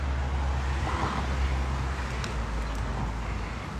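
Road traffic: the steady low rumble of passing cars, swelling in the first half and easing off near the end.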